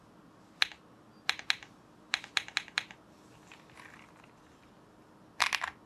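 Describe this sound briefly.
Stabilizer test on an Akko SPR67 mechanical keyboard with KTT Macaron Yellow linear switches. The large stabilized keys, such as shift, are pressed and released one at a time, each giving a short clack and its return.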